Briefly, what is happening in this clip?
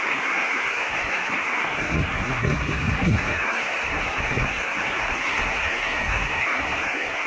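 Steady hiss of static on a nest camera's audio feed.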